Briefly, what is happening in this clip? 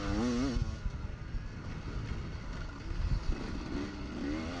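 Husqvarna dirt bike's engine heard from on board, revving up and falling back again and again as it rides the track.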